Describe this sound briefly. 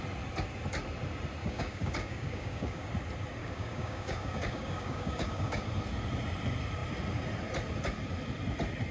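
A Northern class 331 electric multiple unit running past with a steady motor whine.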